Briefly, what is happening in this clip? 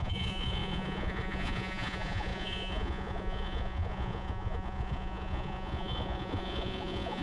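Steady road traffic and vehicle engine noise from a moving motorbike, with many short vehicle horn toots sounding again and again.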